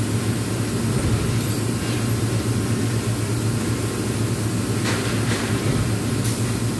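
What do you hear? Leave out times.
Steady low hum of shop machinery.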